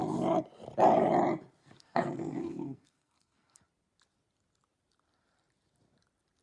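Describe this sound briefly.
Small dogs growling as they play-fight, in short growls.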